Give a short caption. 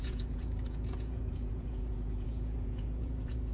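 Steady low hum of a car's idling engine heard inside the cabin, with a few soft clicks of chewing fries.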